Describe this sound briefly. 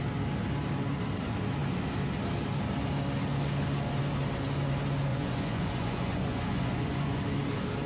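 A John Deere 5830 self-propelled forage harvester and a silage truck running side by side while chopping corn: a loud, steady engine drone with machinery noise.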